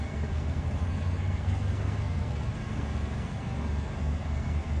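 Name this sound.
motor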